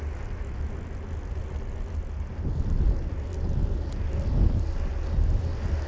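Wind buffeting the microphone of a bicycle-mounted camera while riding, a steady low rumble with tyre and road noise underneath, and a couple of faint ticks around the middle.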